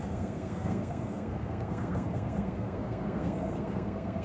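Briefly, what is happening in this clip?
Tokyo Monorail 2000 series train running at speed, heard from inside the car: a steady rumble of its rubber tyres on the guideway beam.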